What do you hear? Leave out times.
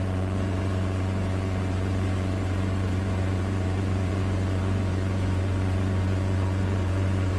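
Motorboat's gasoline engine running steadily under load at cruising speed, a constant low drone, over the rush of water and wind.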